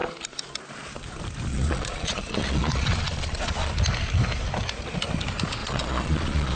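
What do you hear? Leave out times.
Mountain bike rolling down a dirt forest trail: sharp clicks and rattles from the bike as the tyres go over stones and roots.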